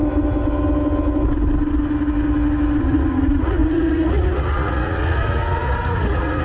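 Motorcycle engine running at a steady note under a heavy rush of wind on the microphone. About halfway through it accelerates, its pitch rising, dips sharply once as it shifts up a gear, then climbs again.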